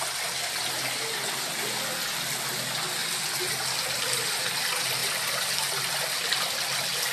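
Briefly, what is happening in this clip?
Small garden waterfall: water trickling and splashing steadily over the stepped ledges of an artificial rock relief into a fish pond.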